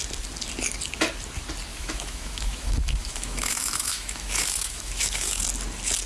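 A kitten biting and chewing on a small fish, irregular crisp crunches close to the microphone.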